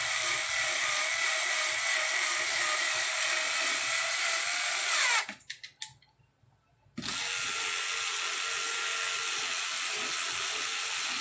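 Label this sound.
electric screwdriver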